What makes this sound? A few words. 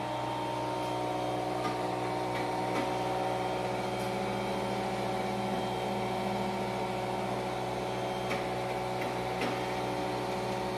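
printer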